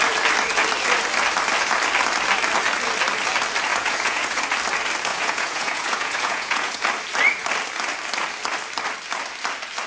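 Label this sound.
audience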